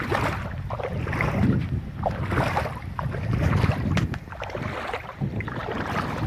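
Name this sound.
footsteps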